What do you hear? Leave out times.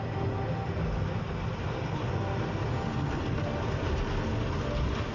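OO gauge model trains running on the layout's track: a steady low rumble of small wheels on rail, scattered with little clicks.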